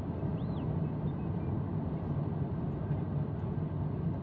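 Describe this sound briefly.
Steady cabin noise of an Airbus A350-900 in cruise: a low drone of airflow and engines heard from inside the passenger cabin.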